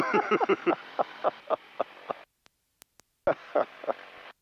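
Laughter over an aircraft headset intercom: a run of laughs that slows and fades, then a short second laugh about three and a half seconds in. The intercom cuts to dead silence between them, with no engine noise heard.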